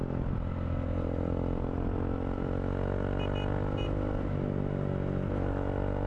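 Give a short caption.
Bajaj Dominar 400's single-cylinder engine running through an Akrapovic-style slip-on muffler, with its catalytic converter replaced by a resonator, accelerating at highway speed. The exhaust note climbs in pitch and drops back sharply several times as the bike pulls.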